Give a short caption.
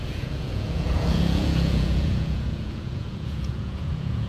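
Steady low outdoor rumble with a hiss above it, swelling and fading several times.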